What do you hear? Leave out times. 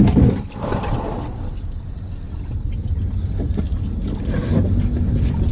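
Orange antifreeze pouring and dripping out of the open water-pump passage down the front of a Dodge 3.5L V6 as the old water pump comes off.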